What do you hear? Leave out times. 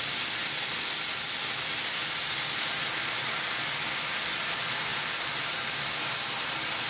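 12 kW fiber laser cutting head cutting 20 mm brass plate: a steady, high-pitched hiss of the assist-gas jet blowing through the cut.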